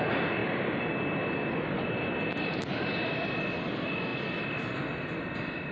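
New York City subway train pulling out and running away down the tunnel: a steady rumble of wheels on the rails with a thin high whine on top, slowly fading as it recedes. One sharp click about two and a half seconds in.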